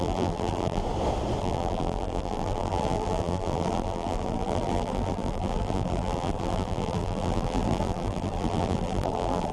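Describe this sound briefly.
Steady wind rush on the microphone of a motorcycle at road speed, with the Suzuki GSX-S750's inline-four engine running underneath as a faint hum that rises and falls.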